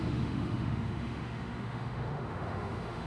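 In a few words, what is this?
motor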